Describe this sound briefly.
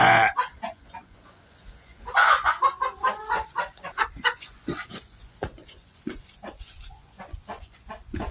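Farmyard animal calls: chickens clucking.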